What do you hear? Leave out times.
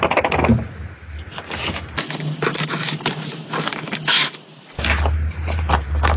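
Paper handled close to the microphone: irregular bursts of rustling, crinkling and tearing as a handmade paper blind bag is opened and its folded paper cards are unfolded.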